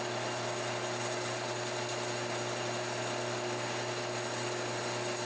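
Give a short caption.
Delta benchtop drill press motor running steadily while the bit is fed down through a steel bar.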